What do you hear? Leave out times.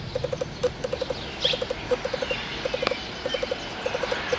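Animal calling.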